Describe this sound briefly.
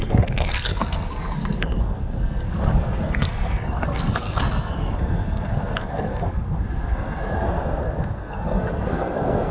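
A Cattle Dog x Ridgeback paddling through choppy water, heard from right at its neck.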